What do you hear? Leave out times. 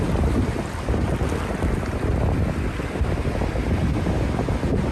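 Ocean surf washing up and foaming over a shallow sand beach at the water's edge, swelling and easing as the waves come in, with wind buffeting the microphone.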